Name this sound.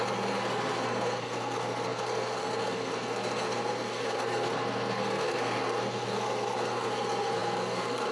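drill press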